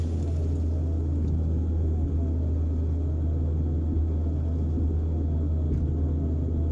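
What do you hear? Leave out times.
Off-road vehicle engine running with a steady low drone, heard from inside the cabin, while another engine's note rises and falls as a 4x4 works through the mud ahead.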